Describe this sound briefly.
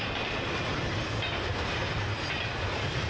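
Double-stack intermodal container train's well cars rolling past steadily, wheels clattering over the rails. A faint high-pitched wheel squeal comes and goes.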